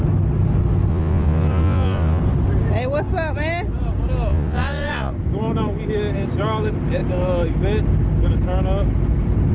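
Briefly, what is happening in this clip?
Car engines idling steadily, mixed with wind rumble on a sensitive camera microphone that was damaged in a drop.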